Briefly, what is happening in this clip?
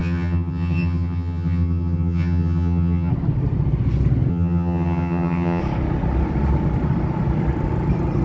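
A motor scooter running steadily while being ridden, heard from the rider's seat: a constant engine rumble mixed with rushing air.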